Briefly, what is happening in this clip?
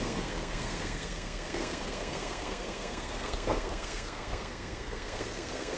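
Small sea waves washing and splashing against rocks at the water's edge.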